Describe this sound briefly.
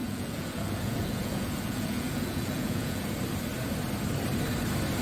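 DMG MORI DMC 635V ecoline vertical machining centre running, its spindle turning while coolant sprays onto the workpiece: a steady mechanical noise with a faint steady whine.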